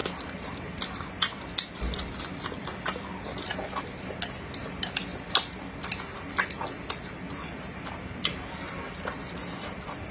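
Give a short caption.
Close-miked eating of spicy stir-fried Jiangxi rice noodles: wet chewing and small mouth clicks throughout, with a few louder bursts as mouthfuls of noodles are drawn in.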